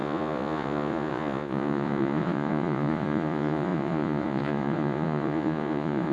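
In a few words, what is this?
engine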